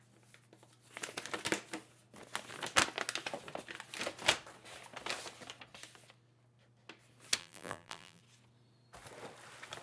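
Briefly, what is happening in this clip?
Bubble-wrap and cardboard packaging crinkling and rustling as it is handled, in irregular crackly bursts.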